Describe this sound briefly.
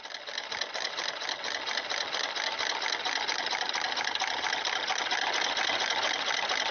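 Home-made tin-can Stirling engine running with a fast, even mechanical clatter from its wire crank and linkage. After the flywheel is started by hand.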